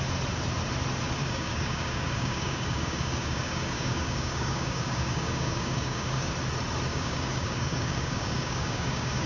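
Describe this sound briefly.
Steady low mechanical hum of machinery running, unbroken and even in level.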